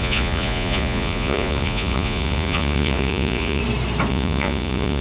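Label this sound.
frying oil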